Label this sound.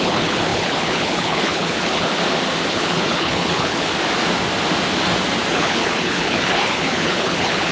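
rushing water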